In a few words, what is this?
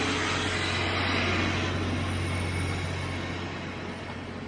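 tractor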